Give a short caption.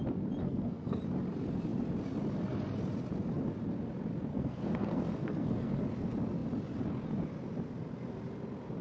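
Steady wind rush on the microphone of a handlebar-mounted camera on a moving bicycle, with city traffic running underneath.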